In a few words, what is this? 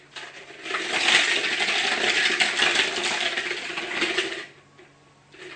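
plastic bottle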